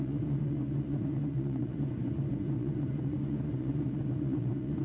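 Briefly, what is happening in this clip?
Inside the cabin of a Boeing 757-300 in flight: the steady drone of its engines and the airflow over the fuselage, with a faint steady hum above it.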